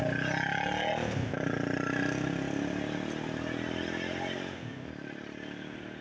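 A motor vehicle's engine running close by, starting suddenly and loudest at first, then slowly fading.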